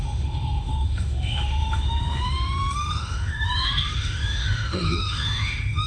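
A chorus of overlapping calls in the mangrove forest, each a rising, siren-like whistle of a second or two, growing denser in the second half, over a steady low rumble.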